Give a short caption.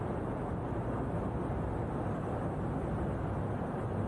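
Steady, even rumble of city and station ambience, mostly low in pitch.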